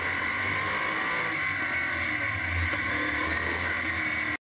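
Race car engine running at a fairly steady pitch at speed, heard from on board; the sound cuts off abruptly near the end.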